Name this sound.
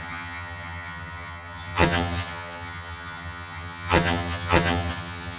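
dog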